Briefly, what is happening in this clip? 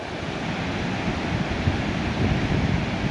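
Surf breaking and washing up a sandy beach, with wind buffeting the microphone.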